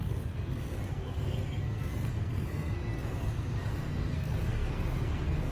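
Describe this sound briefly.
Dense city road traffic heard from the open top deck of a moving double-decker bus.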